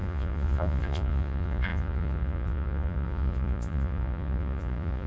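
Truck engine idling steadily with a low rumble, and a few light clinks of a tie-down chain being handled.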